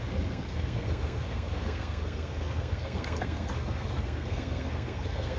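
Small creek trickling over rocks, with steady low wind noise on the microphone.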